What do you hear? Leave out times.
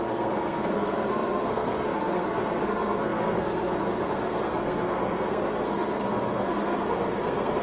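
Steady mechanical whir of a film projector running.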